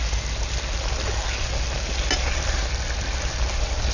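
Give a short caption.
Chicken pieces frying in masala gravy in a clay pot: a steady sizzle, with a few sharp clicks of a metal ladle against the pot.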